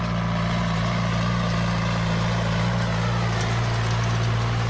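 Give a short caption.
John Deere tractor's diesel engine running steadily under load while pulling a mounted seed drill over tilled soil.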